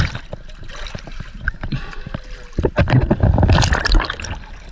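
Water splashing and sloshing, with irregular knocks and clatter that are busiest about three to four seconds in.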